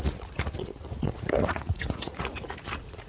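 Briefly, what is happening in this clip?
Close-miked chewing of beef bulgogi with glass noodles and bean sprouts, many small wet clicks and crunches.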